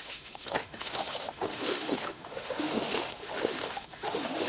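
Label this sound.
splashing water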